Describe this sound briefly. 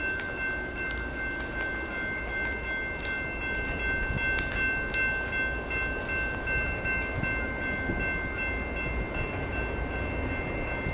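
An eastbound CN freight train approaching and its lead diesel locomotive passing.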